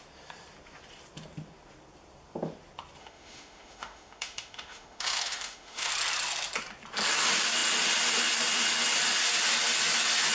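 Cordless electric ratchet backing out the 10 mm clutch cover bolts. First come a few light clicks of handling, then two short runs of the motor about halfway through, then one steady run of about six seconds.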